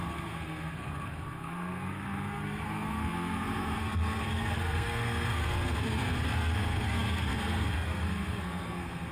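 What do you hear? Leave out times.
Snowmobile engine running steadily under way, its pitch rising and falling with the throttle.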